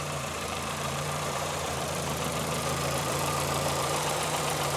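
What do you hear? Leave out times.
The 1965 Morris Minor 1000's 1098cc four-cylinder engine idling steadily.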